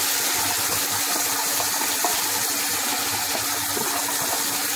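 Steady frying hiss from a steel pan on the stove as yogurt-marinated chicken is scraped in from a plastic container, with a few faint soft taps.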